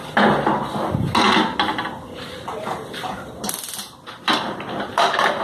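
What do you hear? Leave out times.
Pressure cooker lid and pot knocking and clattering, metal on metal, as the lid is fitted onto the pot and twisted shut, with several separate clanks, some of them ringing briefly.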